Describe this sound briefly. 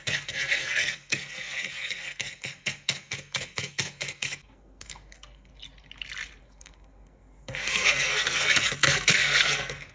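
Wire whisk beating pancake batter in a wooden bowl, in several spells of quick rhythmic strokes with short pauses between.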